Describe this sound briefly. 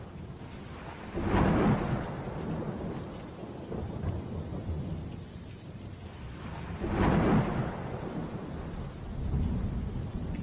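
Heavy rain falling steadily.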